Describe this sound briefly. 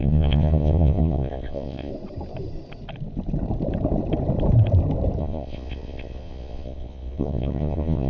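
Scuba diver breathing through a regulator underwater: a short hiss on each inhale.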